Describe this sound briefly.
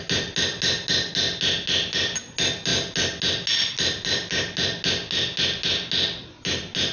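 Light blacksmith's hammer tapping a .50 BMG brass shell casing on an anvil, drawing in the neck.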